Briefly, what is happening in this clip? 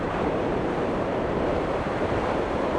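Wind from the paraglider's flight buffeting the action camera's microphone: a loud, steady rush of air with no break.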